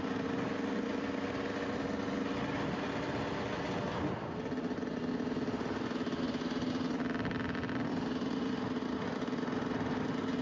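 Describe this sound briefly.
Yamaha YZ125's single-cylinder two-stroke engine running at high revs under way.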